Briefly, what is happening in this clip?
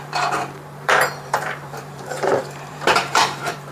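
Irregular metal clinks and scrapes of a spanner against the terminal nuts of a heating element inside a stainless steel autoclave drum, as the nuts are worked loose.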